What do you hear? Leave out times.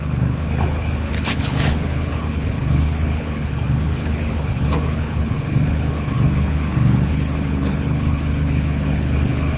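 A steady low mechanical hum, like an engine running.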